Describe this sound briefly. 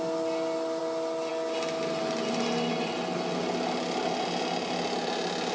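Metal-cutting circular saw running and cutting steadily through a clamped rectangular metal tube.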